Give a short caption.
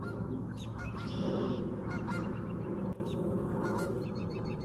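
Canada geese honking.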